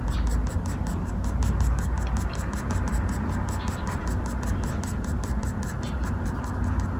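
Graphite pencil scratching on Strathmore drawing paper in rapid short flicking strokes, several a second, as fine fur is hatched in. A faint low hum lies underneath.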